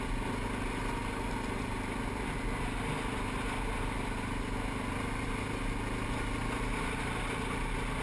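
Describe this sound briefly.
ATV engine running steadily under way, with the tyres rolling on a gravel road.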